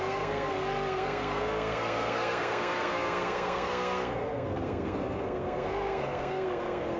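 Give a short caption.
Sprint car's V8 engine revving hard, heard from the cockpit: its pitch climbs along each straight and drops off into each turn, several times over, as the car laps the track.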